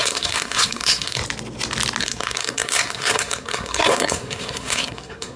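Pokémon card blister pack packaging crinkling and tearing as it is opened by hand, with the loudest crackle about three and a half seconds in.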